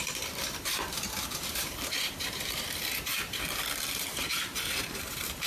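Scissors snipping through thin cardboard, faint short cuts about once a second.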